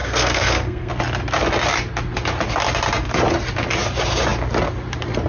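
Handling noise as a box is picked up and brought out: an irregular run of scrapes, rustles and clicks, busiest a little past the middle and dying away near the end.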